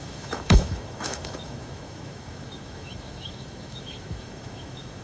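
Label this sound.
ball impact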